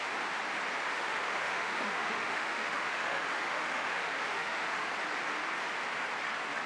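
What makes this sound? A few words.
applause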